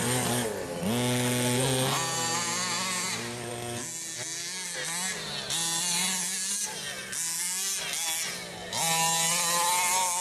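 Two-stroke gasoline engine of a 1/5-scale RC car revving up and down repeatedly, the throttle dropping off briefly several times between bursts.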